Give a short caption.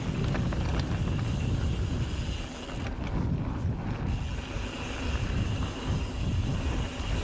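Mountain bike riding down a trail: a continuous rumble of tyres over the ground with many quick knocks and rattles from bumps, and wind on the microphone.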